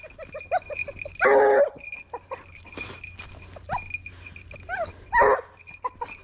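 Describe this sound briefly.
Hunting dog barking in the hedgerow cover.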